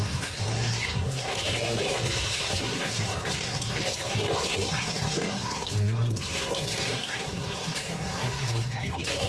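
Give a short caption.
Water runs steadily into a sink as someone rinses her mouth after brushing her teeth. Low throaty gargling comes in spells.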